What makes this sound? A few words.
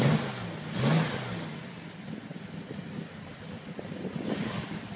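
car engine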